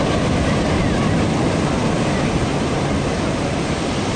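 Steady rush of wind and breaking surf, a dense, even noise with no distinct events, easing slightly near the end.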